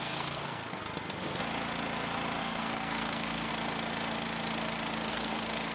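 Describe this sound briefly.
Woodland Mills HM130 bandsaw mill's gas engine running steadily under load as the band blade cuts lengthwise through a driftwood log.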